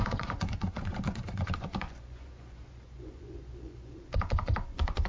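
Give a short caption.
Continuous typing on a Ducky x Thinkway Tauche.T tenkeyless mechanical keyboard with stock, unlubricated Cherry MX Silent Red linear switches, the keystrokes quiet and clean.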